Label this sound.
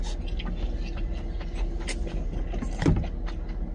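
eating noodles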